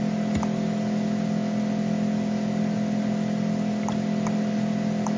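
Steady electrical hum and hiss on the recording, with a few faint computer mouse clicks: two close together under half a second in, then three more spread over the last two seconds.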